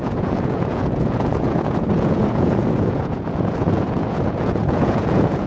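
Wind buffeting the microphone over the low, steady rumble of a distant freight train hauled by two diesel locomotives.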